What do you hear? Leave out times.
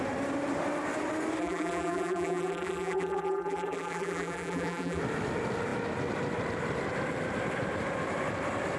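Moscow metro train pulling away from a station.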